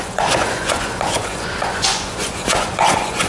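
Chef's knife chopping cooked berza greens on a wooden cutting board: irregular knocks of the blade against the board, a couple a second.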